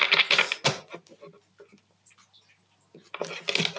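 Tarot cards being shuffled and handled: a rustling, riffling burst of cards in the first second, then faint scattered taps, and another rustle of cards about three and a half seconds in.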